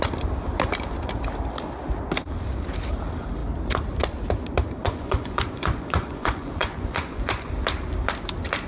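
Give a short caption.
A wooden baton striking the spine of a fixed-blade knife (JaktKit KNV2) driven into wood to split it.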